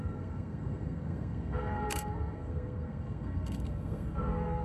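Low rumble of a Düwag MGT6D low-floor tram approaching along the track, with a bell ringing twice, about two and a half seconds apart, and a sharp click between the rings.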